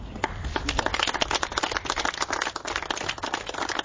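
A small crowd applauding by hand: dense, irregular clapping that starts about half a second in.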